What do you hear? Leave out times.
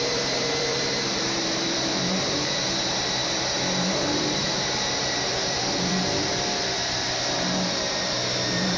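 Electric drill running steadily as it bores into a wall, with a high motor whine.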